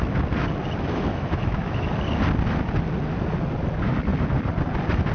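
Wind buffeting the microphone of a camera on a moving bicycle: a steady, loud low rumble of noise.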